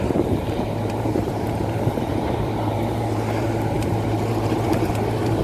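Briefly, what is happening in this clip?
Recumbent trike rolling along a paved trail: steady tyre and wind noise with a low hum.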